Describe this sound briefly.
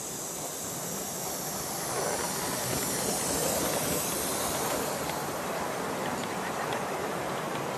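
Miniature steam locomotive, a 10¼-inch-gauge SR 'Merchant Navy' 4-6-2, approaching and passing with its train of passenger carriages: steam hiss and running noise growing steadily louder as it nears.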